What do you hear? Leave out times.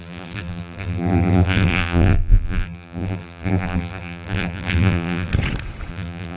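Shallow river water sloshing and splashing around a landing net and wading legs, over the steady rush of the rapids. Irregular knocks and rustles come from the net and gear handling.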